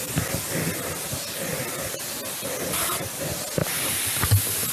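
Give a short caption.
Steady hiss of a large waterfall's rushing water and wind-blown spray, with a few brief knocks.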